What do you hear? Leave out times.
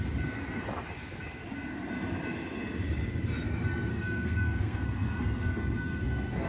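Double-stack intermodal well cars of a freight train rolling through a grade crossing.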